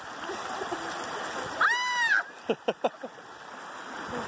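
Shallow creek water running over rocks, with sticks dipping and splashing in it. About two seconds in, a person gives a short high squeal that rises and then falls, followed by a few brief sharp sounds.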